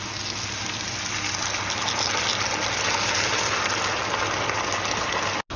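Water poured into a hot frying pan of sautéed green beans, gushing and hissing steadily as it hits the hot pan; it cuts off abruptly near the end.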